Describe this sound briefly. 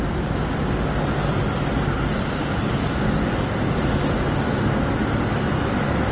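Boeing 777-200ER's twin jet engines running at low taxi power as the airliner rolls slowly along the runway. The sound is a steady rumble with a thin, high, level whine over it.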